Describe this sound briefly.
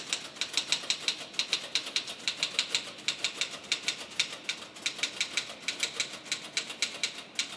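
Fast typing on a keyboard: long runs of rapid key clicks broken by a few short pauses.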